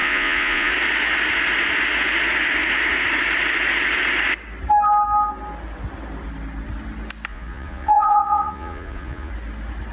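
Mini Bluetooth speaker sounding three short rising two-note prompt beeps as its mode button is pressed. After the first beep it puts out a loud steady static hiss for about four and a half seconds, typical of its FM radio mode with no station tuned, which cuts off sharply before the second beep.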